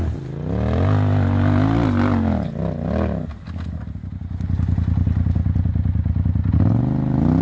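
Polaris RZR side-by-side's engine revving hard as it crawls up a loose rocky slope, its pitch rising and falling with the throttle. About three seconds in it drops to a lower, pulsing rumble, then revs up again near the end.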